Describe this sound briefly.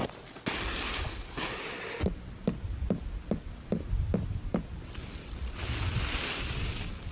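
Tent being pitched on snow: rustling and handling of the tent fabric.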